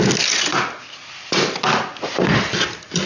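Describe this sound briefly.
Claw hammer prying wooden carpet tack strip up off a plywood subfloor.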